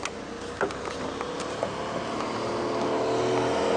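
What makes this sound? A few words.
vehicle engine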